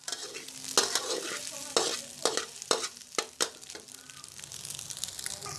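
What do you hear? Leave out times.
Metal spatula scraping and knocking against a metal wok in quick, uneven strokes as fried rice is stir-fried, with a frying sizzle underneath.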